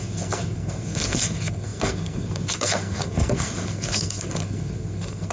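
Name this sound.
handling noise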